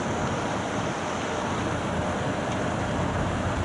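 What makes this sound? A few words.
level-crossing bell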